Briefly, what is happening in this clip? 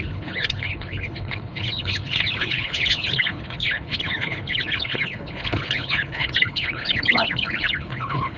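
Budgerigars chirping and chattering, a steady stream of quick, high chirps.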